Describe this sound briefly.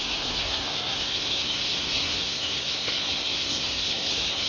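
A large flock of small birds chattering and calling all at once in the treetops, a dense, steady din: the noisy gathering of birds settling in to roost at dusk.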